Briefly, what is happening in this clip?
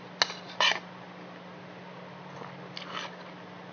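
A person chewing close to the microphone, mouth clicks and crunches from a mouthful of chicharon bituka fried rice. They come scattered.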